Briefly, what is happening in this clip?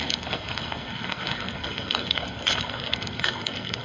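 A metal ladle stirring a bubbling coconut-milk stew in an aluminium pot over a wood fire.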